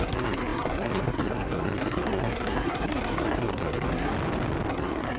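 Roar of Space Shuttle Discovery's two solid rocket boosters and three main engines during ascent, heard from the ground: a steady, deep, rough rumble that eases slightly near the end.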